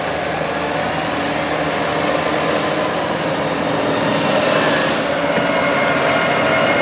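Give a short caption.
Deutz-Fahr 9340TTV tractor's six-cylinder diesel engine running steadily while the tractor pushes corn silage up a pile with a front dozer blade.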